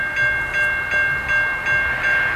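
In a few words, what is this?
crossing bell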